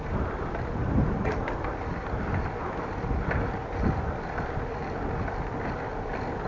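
Steady wind and rolling noise on an action camera's microphone while riding a bicycle.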